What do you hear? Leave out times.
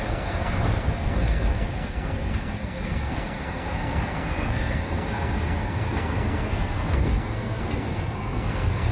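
Cabin sound of a Higer electric minibus driving: a steady low road-and-body rumble with a faint motor whine that slowly rises and falls in pitch as the speed changes.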